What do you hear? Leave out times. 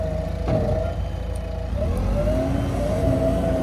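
Diesel engine of a JCB 3DX backhoe loader running under load.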